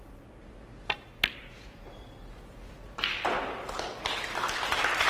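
Two sharp snooker-ball clicks about a third of a second apart: the cue tip striking the cue ball, then the cue ball striking the yellow. About two seconds later, audience applause starts and builds as the yellow is potted.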